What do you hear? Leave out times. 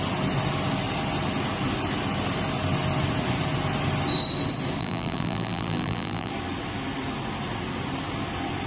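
Mobile cremation furnace running, a steady machine hum as its loading tray slides into the chamber.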